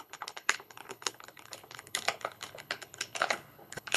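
Clear plastic packaging from an action figure being handled and picked open by fingers: irregular sharp clicks and crinkles, several a second.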